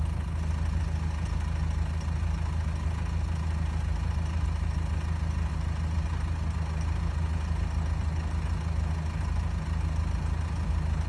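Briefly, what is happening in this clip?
Car engine idling, a steady low hum that does not change.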